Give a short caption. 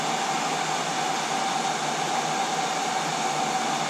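Braun hair dryer running steadily: a rush of blown air with a steady mid-pitched motor whine, used as a heat gun to shrink heat-shrink tubing.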